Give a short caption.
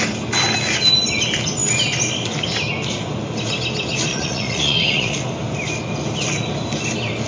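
Outdoor ambience: birds chirping repeatedly over a steady low background noise.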